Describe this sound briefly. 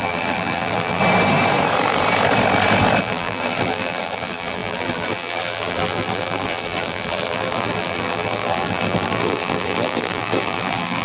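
Mil Mi-2 helicopter flying low, its twin turboshaft engines whining steadily over the chop of the main rotor.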